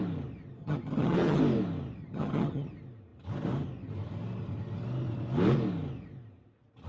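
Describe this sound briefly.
Supercharged V8 with a Roots-type blower, idling roughly and revved hard by hand at the throttle, about seven sharp rise-and-fall blips. Later it runs at a steady fast idle.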